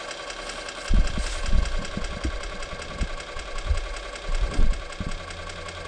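Small electric fuel pump running steadily with a fine, fast ticking whine, turned down to a low setting after priming the reservoir. Several low thumps and knocks come in from about a second in.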